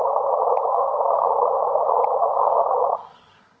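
LIGO photodiode signal of two black holes merging, played through a loudspeaker with its frequency shifted up 400 Hz into the audio band. A steady band of detector hiss carries a short rising chirp, the waves of the merger, about three-quarters of a second in and again about a second and a half later. The hiss cuts off just after three seconds.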